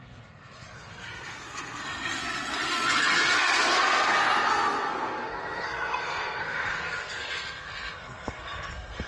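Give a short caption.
IAD Designs Serpent radio-controlled model airplane flying passes overhead.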